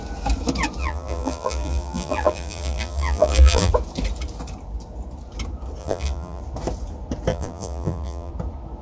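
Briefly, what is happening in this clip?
Junglefowl and hens clucking and calling, a steady series of short gliding calls, mixed with scratches and knocks of birds moving on a wooden perch.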